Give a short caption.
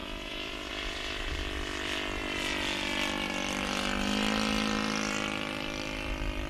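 Laser 80 four-stroke glow engine of a 1/5-scale model Fokker Eindecker in flight.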